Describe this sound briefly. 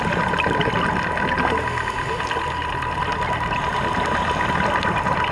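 Underwater ambience heard through a waterproof camera housing.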